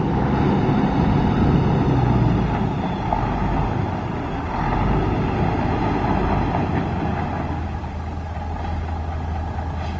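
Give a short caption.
A 1973 Mack RL600L dump truck's diesel engine running as the truck drives.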